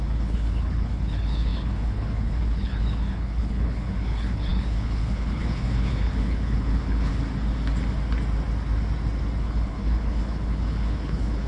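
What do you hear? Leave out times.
Steady low outdoor rumble.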